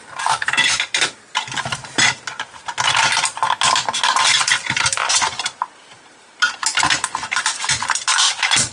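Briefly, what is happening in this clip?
Hands taking apart a 1:18 diecast model car: its black plastic interior and chassis parts clicking, knocking and rattling against the metal body in irregular bursts.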